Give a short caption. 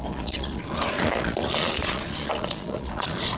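Close-up mouth sounds of eating Magnum chocolate-coated ice cream bars: irregular bites, licking and chewing, with sharp clicks and crackles from the chocolate shell.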